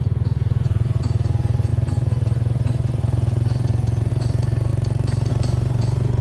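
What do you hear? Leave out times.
Mini train's engine running steadily under way, heard from aboard, with light rattles and clicks from the moving train.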